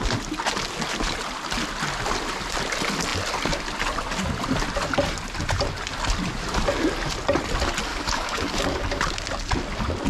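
Small sea waves lapping and sloshing against shoreline rocks, with irregular little splashes and trickles throughout.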